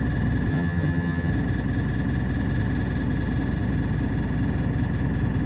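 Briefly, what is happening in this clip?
Steady low rumble of a city route bus's engine and road noise heard from inside the passenger cabin, with a thin steady whine held above it.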